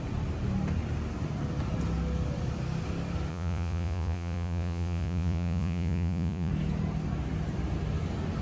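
Steady low rumble of road traffic, with no distinct knocks or breaks.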